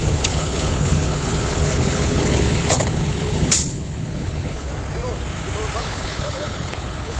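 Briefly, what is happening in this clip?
A heavy truck's engine running, with wind rushing on the microphone.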